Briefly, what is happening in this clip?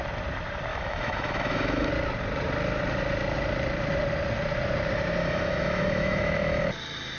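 Adventure motorcycle engines on a dirt track: first a motorcycle approaching, its engine growing louder.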